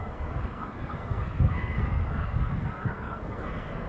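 A flock of birds calling, many short overlapping calls chattering on, over gusty wind rumble on the microphone.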